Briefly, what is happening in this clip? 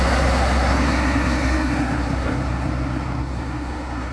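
Big John Deere row-crop tractor's diesel engine running steadily at low speed as the tractor drives slowly on dual rear wheels.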